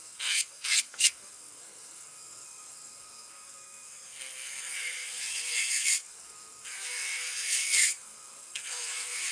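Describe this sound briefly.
Electric nail drill (e-file) running with a steady whine while its bit grinds against the nail in repeated passes.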